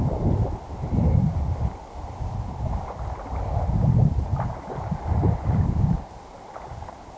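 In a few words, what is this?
river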